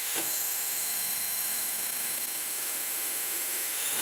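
Electric drill running at full speed with a gold twist bit, boring a bolt hole for the light bar's mount behind the truck's grille. The steady whine dips briefly about half a second in, then holds until it stops just before the end.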